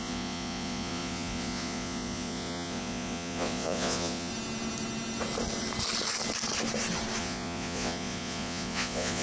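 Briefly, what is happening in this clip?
Steady electrical mains hum.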